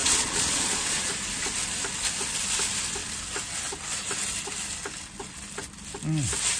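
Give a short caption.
Thin plastic bag crinkling as a braised chicken is handled in it.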